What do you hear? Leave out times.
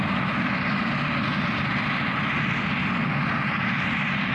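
Claas Jaguar 970 forage harvester at full working revs, its V12 engine, cutterhead and blower running steadily as it chops grass and blows it into a trailer.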